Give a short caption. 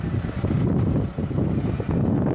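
Skid steer engine running while its loader arms lift a jib crane boom.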